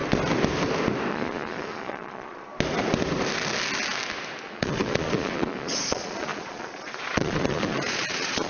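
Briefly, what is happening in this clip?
Many fireworks going off at once: a dense, near-unbroken barrage of bangs and crackling, with sharper cracks standing out here and there.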